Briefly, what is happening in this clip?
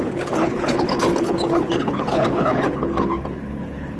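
Komatsu PC40MR-2 mini excavator's diesel engine running under hydraulic load, with a fast mechanical rattle, as the machine slews and pushes its boom down to lift its tracks.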